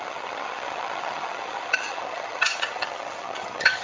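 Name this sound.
metal part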